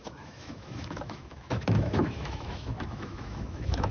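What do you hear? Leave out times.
A plastic kayak being launched off a sand bank.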